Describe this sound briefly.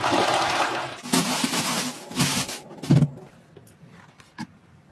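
A toilet flushing.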